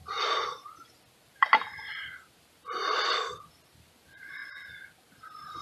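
A man's heavy breathing, long breaths every few seconds, as he catches his breath after working the friction-fire roll. A couple of sharp clicks come about one and a half seconds in.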